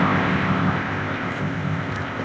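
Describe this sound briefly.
Road traffic.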